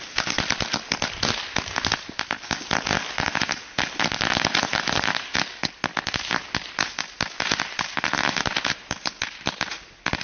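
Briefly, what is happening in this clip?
A mat of Lady Cracker 700 string firecrackers going off.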